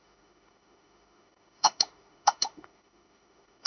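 Computer mouse clicking: three quick pairs of sharp clicks, about two seconds in, about two and a half seconds in, and near the end.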